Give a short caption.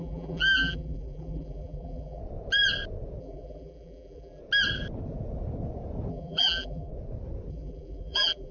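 Siberian musk deer calling.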